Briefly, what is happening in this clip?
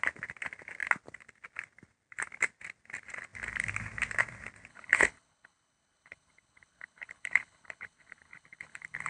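Foil wrapper of a Pokémon trading-card booster pack crinkling and tearing as it is opened.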